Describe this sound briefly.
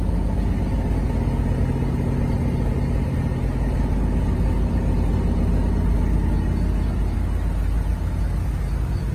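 1973 Corvette's carbureted V8 running steadily on its first start after sitting for about three years.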